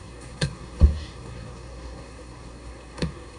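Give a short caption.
Kitchen clatter.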